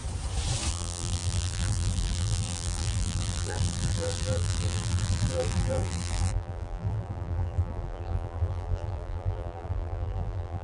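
Garden hose spray hitting a Jeep's tire and wheel well: a steady hiss of water that cuts off abruptly about six seconds in.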